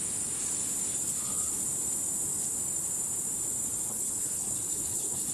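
Steady high-pitched insect drone over low forest hiss, with a faint brief chirp about one and a half seconds in; it cuts off suddenly near the end.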